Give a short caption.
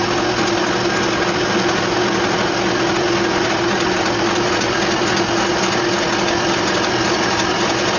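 Delta vertical bandsaw running with a steady hum, its blade cutting through a small piece of stock fed by hand, with a fine ticking from the cut.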